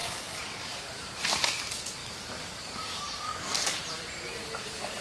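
Asian elephant eating grass: three short rustling crunches, about two seconds apart, as it pulls and chews the stalks.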